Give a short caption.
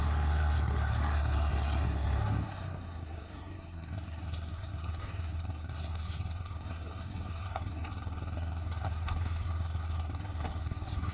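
Farm tractor's diesel engine running steadily under load while pulling a disc plough through soil.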